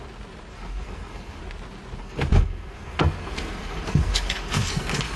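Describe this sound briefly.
Rain on a parked car heard from inside the cabin as a faint steady hiss.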